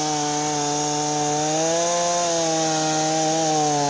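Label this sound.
chainsaw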